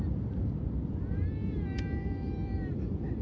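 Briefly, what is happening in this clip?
Steady low rumble of engine and airflow noise inside an airliner cabin in flight.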